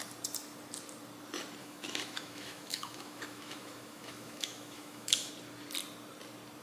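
A person biting off and chewing a piece of strawberry-flavoured pickle: faint, scattered crunchy mouth clicks, over a low steady hum.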